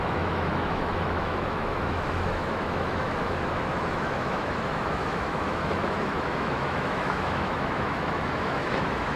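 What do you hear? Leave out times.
Steady road traffic noise from motorcycles and cars at a road crossing.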